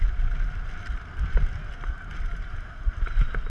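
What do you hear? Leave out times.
Wind rushing over an action camera's microphone and knobby tyres rumbling over a dirt jump trail as a mountain bike descends at speed, broken by sharp knocks and rattles from landings.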